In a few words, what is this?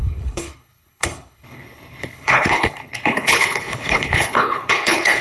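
cardboard box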